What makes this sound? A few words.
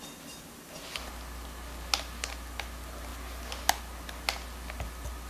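palette knife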